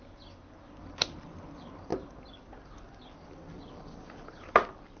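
Hand pruning shears snipping through ficus roots: three short, sharp cuts spread over a few seconds, the last one the loudest.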